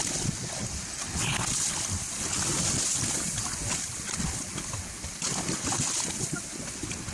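Wind buffeting the microphone over choppy sea, a steady rumble that gusts harder twice.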